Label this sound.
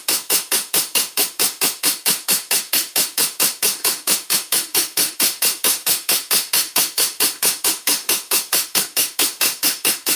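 hammer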